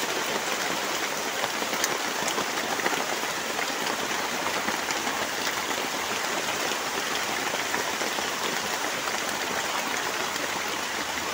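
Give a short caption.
Heavy rain falling steadily, pattering on the tarpaulin shelter overhead.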